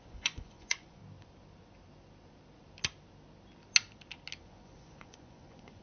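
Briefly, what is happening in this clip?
5 mm magnet balls clicking as they snap together while a flat panel of balls is pressed onto the side of a cube frame.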